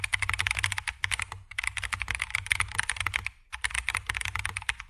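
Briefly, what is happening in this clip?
Typing on an OG60 retro mechanical keyboard with stock Boba U4T tactile switches, Clear 2048 keycaps and a gasket-mounted polycarbonate plate with case and plate foam: a steady run of key presses with a few brief pauses.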